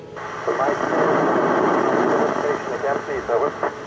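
FM radio downlink from the ISS's onboard amateur repeater, received on a Yaesu FT-847 transceiver: after a brief quiet moment the signal opens about half a second in, carrying indistinct, unintelligible speech under hiss.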